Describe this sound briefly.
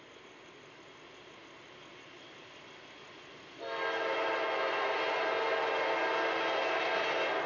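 CSX freight locomotive's air horn sounding a series of long, loud blasts as the train approaches.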